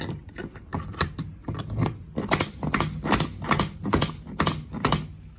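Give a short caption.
Hammer multitool tapping at a ring-shank nail in a wooden board to work its claw under the nail head.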